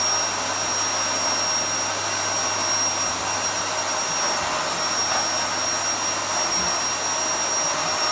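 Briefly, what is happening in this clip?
Hoover Performer bagged cylinder vacuum cleaner running with a steady rush of air and a constant high whine while its floor tool is worked over a doormat.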